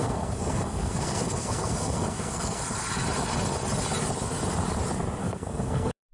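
Running noise of a steam-hauled train's passenger coaches moving along the track, heard at an open carriage window with wind on the microphone. The sound cuts out abruptly about six seconds in.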